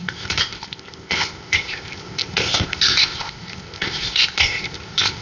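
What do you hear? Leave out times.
Metal spoon stirring raw pork pieces in soy-sauce marinade in a metal pot: irregular clinks and scrapes of the spoon against the pot.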